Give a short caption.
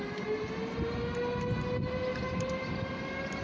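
Electric locomotive approaching at the head of a passenger train: an electric whine from its traction equipment, rising slowly in pitch, over a low rumble of wheels on the rails with a few dull thumps.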